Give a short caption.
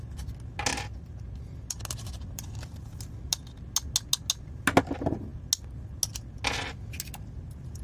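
Handling noise from a screwdriver bit-holder handle and a small tape measure being turned over in the hands.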